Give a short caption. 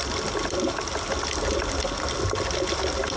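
Underwater sound on a coral reef.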